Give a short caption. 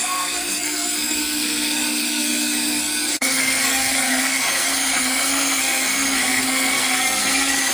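Dremel rotary tool running with a steady high whine as its bit grinds grooves out of the cast-iron seal bore of a Bell & Gossett circulating pump bracket.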